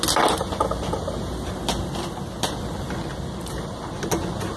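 Hand tools handled against the shower's plastic housing and circuit board: a brief clatter of clicks about a third of a second in, then a few light scattered clicks.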